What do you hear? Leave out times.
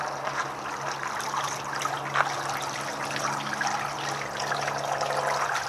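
Water trickling and bubbling steadily in a shallow stone bowl fountain fed from a central jet, with a steady low hum underneath.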